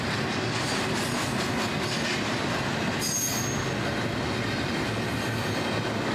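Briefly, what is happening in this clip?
Double-stack intermodal freight train's loaded well cars rolling steadily past on steel wheels, a continuous rumble and rattle with scattered clanks from the car joints.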